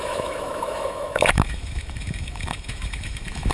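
Pool water heard from a submerged action camera, muffled and faintly humming, then a short burst of loud splashing about a second in as the camera comes up out of the water. After that come smaller splashes and drips.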